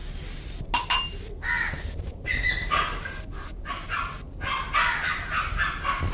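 Short, harsh animal calls repeated about twice a second, with a couple of sharp clicks about half a second in.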